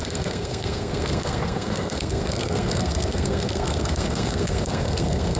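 Fire crackling, with irregular sharp pops and snaps, over a steady low rumble of snowstorm wind.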